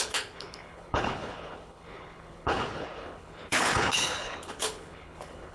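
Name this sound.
rifle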